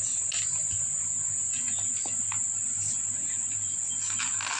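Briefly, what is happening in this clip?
Five-week-old kittens mewing.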